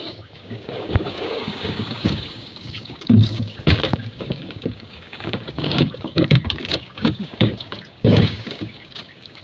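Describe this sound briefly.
Water sloshing and splashing as wet plastic crates of live lobsters are handled on a boat, with several sharp knocks of crates set down on the hull.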